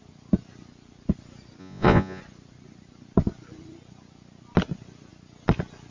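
Six short, sharp clicks, irregularly spaced about a second apart, the loudest about two seconds in: clicks and taps from picking the pen tool and a colour in a drawing app.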